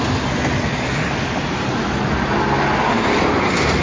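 Diesel engine of a 2015 VW Crafter van idling with a steady low hum, with some street traffic noise that swells slightly about three seconds in.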